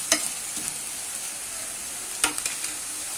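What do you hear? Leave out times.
Chopped onions with ginger-garlic paste and turmeric sizzling in hot oil in a kadai, with a steel spoon scraping and clicking against the pan as it stirs.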